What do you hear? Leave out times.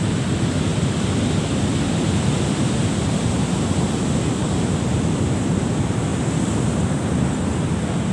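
Ocean surf on the shore, a steady rushing noise.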